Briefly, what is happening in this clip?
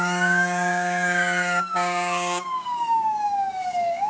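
Fire engine sirens wailing in slow rising-and-falling sweeps, getting fainter as the trucks pull away on an emergency run.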